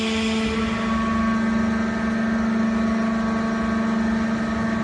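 Vertical hydraulic baler's power unit, its electric motor and hydraulic pump running with a steady hum; one higher tone drops out about half a second in.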